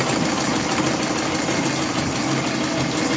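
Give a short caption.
Butterfly treadle sewing machine running steadily under foot power, its needle bar and balance wheel turning with a fast, even mechanical clatter. It is running empty, with no fabric under the needle.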